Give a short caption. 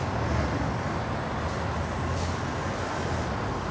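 Steady city road traffic noise.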